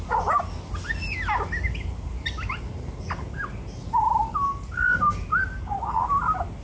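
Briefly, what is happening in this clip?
Australian magpie calling: a string of short whistled notes and quick up-and-down warbling sweeps, with brief pauses between phrases.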